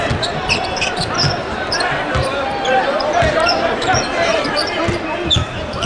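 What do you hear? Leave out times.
Basketball game sounds in an arena: a basketball being dribbled and sneakers squeaking on the hardwood court, over a steady crowd murmur.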